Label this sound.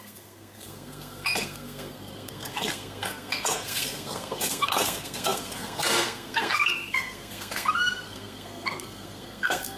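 vending machine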